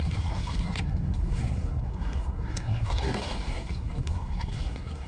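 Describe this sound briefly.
Wind rumbling on the microphone, with small splashes and sloshing of shallow water as a small barracuda, hooked on a red lure, is drawn through the shallows.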